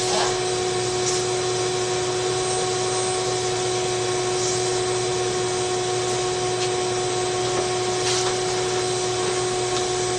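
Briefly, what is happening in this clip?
Vacuum cleaner running with a steady whine.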